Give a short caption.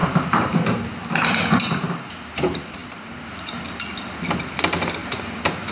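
Steel wrenches clinking and scraping against each other and against a brass flare nut as the copper refrigerant line connections of a split air conditioner's indoor unit are tightened.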